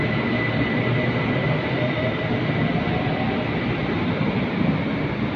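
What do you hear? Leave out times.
Siemens EMU-A2 electric train at an elevated station platform.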